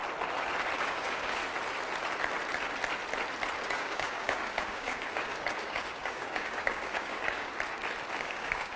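Audience applauding, many hands clapping at once, dying away at the very end.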